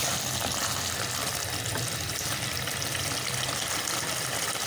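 A thick mutton-liver masala simmering in a pot, bubbling and sizzling faintly and steadily over a low hum.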